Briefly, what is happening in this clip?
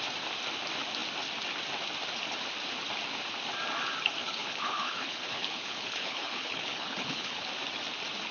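Steady rain falling on dense foliage, an even hiss.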